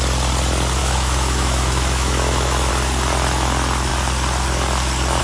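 Propeller engine of a single-engine high-wing light aircraft running steadily as the plane taxis.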